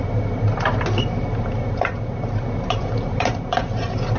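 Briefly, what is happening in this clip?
Wooden spoon stirring diced apples in an enamel saucepan: scattered light knocks and clicks of the spoon against the pot, in small clusters, over a steady low hum.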